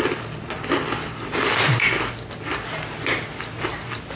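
Someone chewing thin, crunchy mint chocolate cookies, giving a few scattered sharp crunches; the loudest come around two seconds in.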